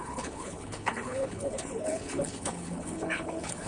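Chickens in a backyard flock making a few soft, short clucking calls, faint and spaced out, with light clicks in between.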